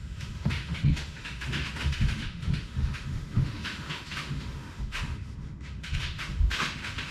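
Hands pressing and rubbing a solar panel down onto a car hood to bed its double-sided tape: a run of irregular scuffing and rubbing sounds with dull knocks.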